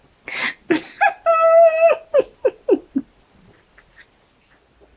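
A woman's wordless teasing vocalising: a breath, then a high hum held for about half a second, then four short falling chuckles.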